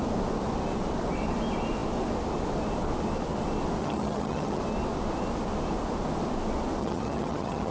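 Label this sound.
bird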